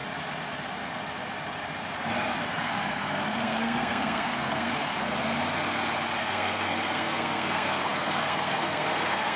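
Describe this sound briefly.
Tatra 815 6x6 trial truck's diesel engine working hard under load in deep mud, its revs rising and falling.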